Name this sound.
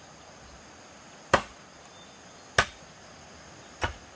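bamboo chopping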